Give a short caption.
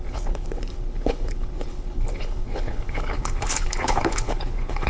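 A person chewing a mouthful of chow mein noodles: a string of small mouth clicks and smacks, over a faint steady hum.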